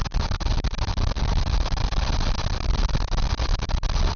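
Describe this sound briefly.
Wind rushing over the microphone of a Honda CB750 motorcycle riding at highway speed: a loud, steady, distorted rush with short dropouts, and no clear engine note standing out.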